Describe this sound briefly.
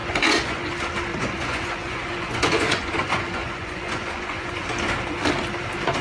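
Scattered clicks and knocks of 5/16" steel bolts and washers being handled, set on the table and pushed through the flange holes of a concrete bench leg mold as it is bolted together, over a steady low hum.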